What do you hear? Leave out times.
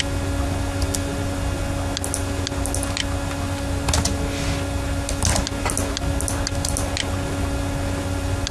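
Computer keyboard and mouse clicking in irregular clusters as drawing commands are entered, over a steady electrical hum.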